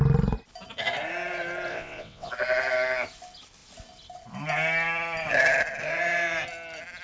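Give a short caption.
A sequence of animal calls.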